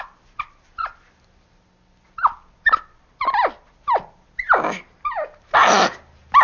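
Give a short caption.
Agitated monkey calling in a rapid string of short squeaks and chirps.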